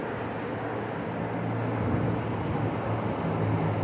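Low, steady engine drone, growing a little louder about halfway through, over a haze of wind noise.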